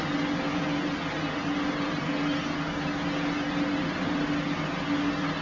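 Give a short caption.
A steady mechanical hum with a constant low drone over an even hiss, unchanging throughout.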